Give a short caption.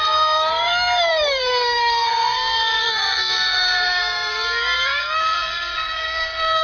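Several F3D pylon-racing model airplanes running their small two-stroke glow engines flat out with a high, overlapping whine.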